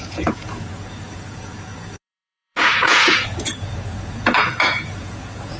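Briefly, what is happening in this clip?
Dry prawn crackers being dropped and pressed into a plastic food chopper bowl, with scattered short clicks and rattles of crackers and plastic parts.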